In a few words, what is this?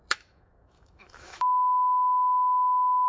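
test tone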